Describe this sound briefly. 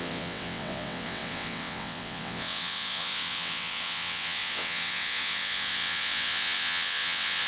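Steam escaping with a steady, loud hiss from a standing steam locomotive.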